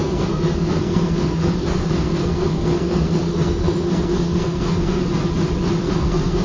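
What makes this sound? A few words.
steam whistle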